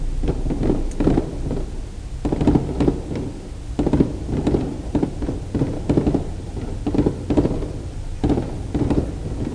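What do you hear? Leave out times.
Aerial fireworks shells bursting close to the launch site, heard from inside a car.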